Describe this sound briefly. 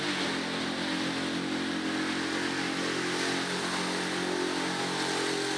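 A mud-bog pickup truck's engine held at high revs as the truck drives through the pit.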